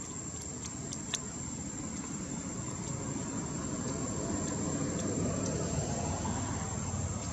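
Low rumble of a passing vehicle, building to its loudest about five seconds in and then easing off, over a steady high-pitched tone.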